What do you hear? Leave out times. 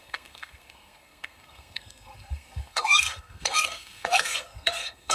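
Metal spatula scraping and clinking against a steel kadai of thick tamarind-tomato chutney.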